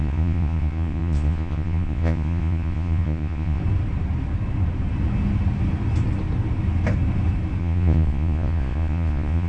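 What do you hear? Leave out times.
Dutch Intercity train running at speed, heard from the driver's cab.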